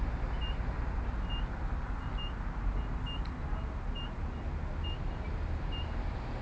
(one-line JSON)
{"title": "Austin, N Congress Avenue, Bus Stop", "date": "2011-11-11 18:50:00", "description": "USA, Texas, Austin, Bus Stop, Bus, Crossroad, Road traffic, Binaural", "latitude": "30.27", "longitude": "-97.74", "altitude": "157", "timezone": "America/Chicago"}